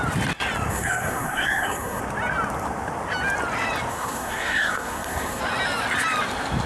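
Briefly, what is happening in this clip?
Many geese honking, short calls overlapping one another all through, over a steady background hiss.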